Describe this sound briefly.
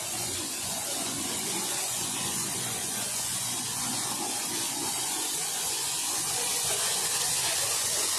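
Waterfall.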